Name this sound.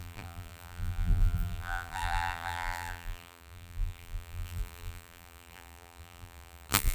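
rooster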